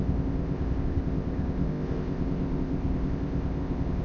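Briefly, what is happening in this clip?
Steady cabin noise of an Airbus A320 on its descent, heard from a window seat over the wing: engine and airflow drone with a steady low hum, even throughout.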